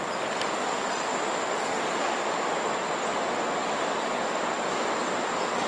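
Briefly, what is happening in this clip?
Outdoor park ambience: a steady, even rush of background noise with one constant high-pitched insect drone over it, and a few faint ticks late on.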